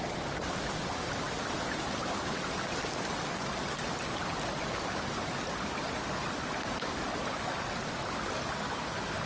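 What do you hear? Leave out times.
A river flowing: a faint, steady rush of water.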